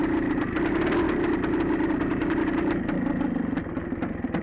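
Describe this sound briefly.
Two-stroke dirt bike engine running through a shallow creek crossing.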